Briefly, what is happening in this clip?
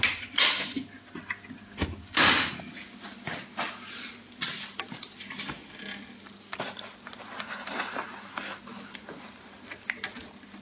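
Irregular knocks, clunks and rustles of a motorcycle Tour-Pak and its mounting rack and wiring being handled.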